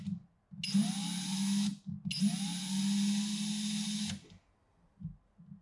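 Cordless drill driving woodscrews into plywood and 2x4 lumber, run in short trigger pulls. The motor stops just after the start, runs again for about a second, pauses briefly, then runs for about two seconds more, each run opening with a short rising whine. A few soft low knocks follow near the end.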